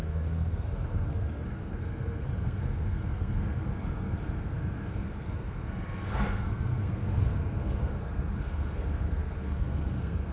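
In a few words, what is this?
car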